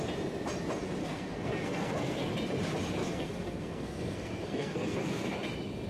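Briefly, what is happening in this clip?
Freight train of empty centerbeam flatcars rolling past, wheels clicking over the rail joints with some light squeal.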